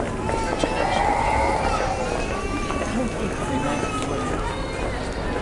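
Indistinct voices of people talking on a busy town street, over a steady low hum of outdoor urban background noise.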